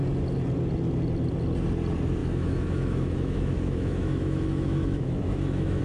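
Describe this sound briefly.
Honda ATC 200M three-wheeler's single-cylinder four-stroke engine running under way, its pitch climbing slowly and dropping back several times as the throttle and speed change.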